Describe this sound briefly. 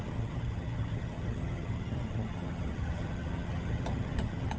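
A diesel truck engine idling steadily.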